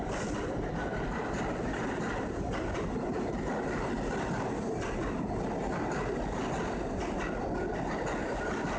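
New York City subway train running past the platform at speed: a steady loud rumble of steel wheels on rail, with clickety-clack over the rail joints.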